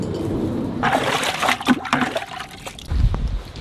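Dry alfalfa pellets poured from a scoop into a feed bowl, a short pattering pour about a second in. A low rumble follows near the end.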